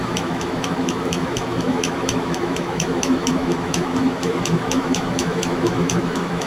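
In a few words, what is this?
tapping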